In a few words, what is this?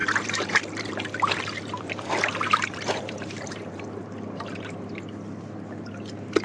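water splashing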